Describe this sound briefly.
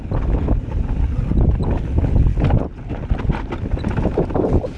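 Mountain bike descending a rough dirt forest trail: tyres rumbling over the ground and the bike rattling with many short knocks, with wind buffeting the microphone. The noise surges louder several times.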